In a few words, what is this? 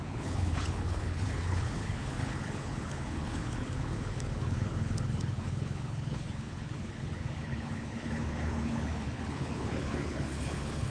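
vehicle engine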